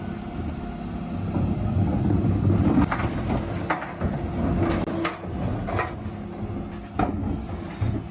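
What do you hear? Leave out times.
Dennis Elite 6 bin lorry running with a steady mechanical hum while its Terberg bin lifters raise and tip blue wheelie bins of mixed recycling. Bins knock against the lifter and loose recycling clatters into the hopper in several separate bouts.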